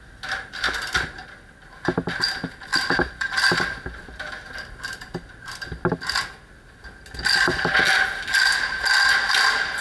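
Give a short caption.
Steel chain rattling and clinking as it is pulled and handled through gloved hands, coming in several bursts.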